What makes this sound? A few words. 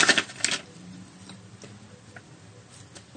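plastic bag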